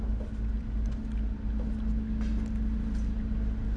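Passenger ferry's engines running, a steady low drone with a constant hum.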